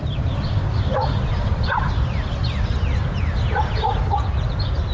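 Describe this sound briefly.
Outdoor ambience of many birds chirping in short falling calls.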